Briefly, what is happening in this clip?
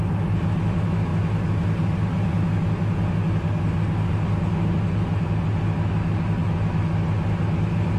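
Fishing boat's engine running at a steady speed, a constant low drone heard from inside the boat's cabin.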